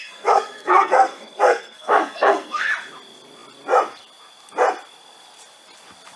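Golden retrievers barking: a quick run of short barks, then two more spaced out, stopping about five seconds in.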